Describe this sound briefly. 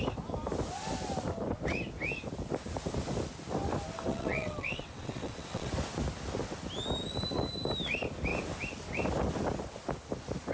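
Water rushing and churning along the hull of a moving boat, with wind on the microphone.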